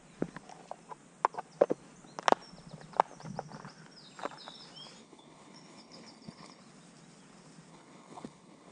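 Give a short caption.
Songbirds singing in the hedgerow, short trilled and repeated chirping phrases over a light outdoor hiss.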